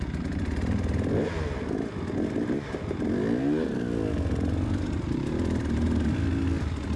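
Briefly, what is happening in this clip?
Enduro dirt bike engine running under load on a trail.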